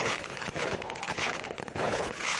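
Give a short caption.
Fireworks going off.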